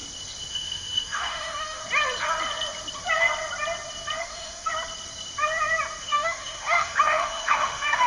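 Pack of beagles baying in the distance as they run a rabbit's trail, several voices overlapping, coming in about one and a half seconds in and growing fuller. The steady cry is the sign the pack is on the rabbit.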